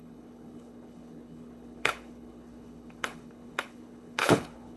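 Four sharp clicks and knocks from hard objects being handled and set down, the last one the loudest, over a steady low hum.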